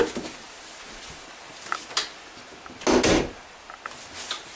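A door shutting with a loud double thump about three seconds in, after some faint shuffling and movement.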